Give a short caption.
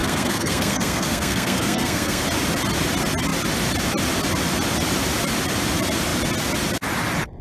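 Waterfall pouring over rocks: a loud, dense, steady rush of white water.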